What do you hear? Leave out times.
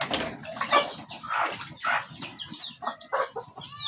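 Chickens clucking, with short high chirps, over the clatter of plates and plastic dishes being washed by hand in a basin.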